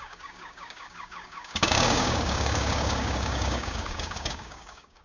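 Six-cylinder Lycoming AEIO-540 aircraft engine on a cold start: the starter cranks it with a pulse about six times a second, then it fires loudly about one and a half seconds in, runs for about three seconds and fades out.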